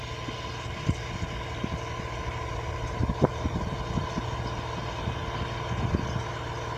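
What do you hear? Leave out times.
Claas Dominator 108 combine harvester running steadily while harvesting corn: a continuous engine and threshing drone with a steady high whine.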